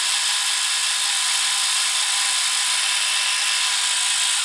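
Electric motor driving a 3D-printed plastic gearbox of a scale RC truck, bench-run at a steady speed: a loud, even high whir with several fixed gear tones, stopping near the end.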